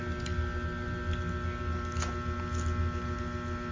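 A steady electrical hum with several constant tones, under a few faint clicks and smacks of someone chewing a bite of air-fried chicken.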